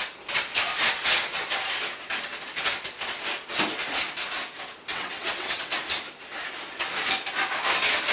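Expanded polystyrene foam rubbing and scraping against itself as a hot-wire-cut canopy piece is worked free of its offcut block. It is a continuous run of dense, scratchy rubs, with a sharper scrape near the end.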